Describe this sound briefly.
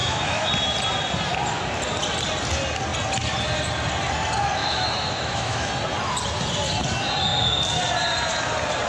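Busy volleyball gym: voices and calls of players and onlookers in a large hall, with sneakers squeaking in short high chirps on the hardwood court and scattered thuds of volleyballs being hit and bounced.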